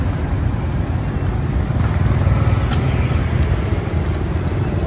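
Steady city road traffic: a continuous low drone of vehicle engines and tyres passing on the street.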